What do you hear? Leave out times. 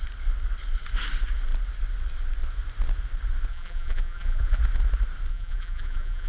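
Wind buffeting the microphone of a camera moving downhill on snowblades, heard as a steady deep rumble, with the hiss of the blades sliding over packed snow.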